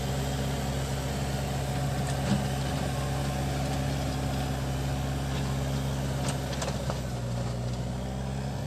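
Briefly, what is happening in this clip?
Case 580 Super M backhoe loader's diesel engine working as the loader pushes soil with its front bucket.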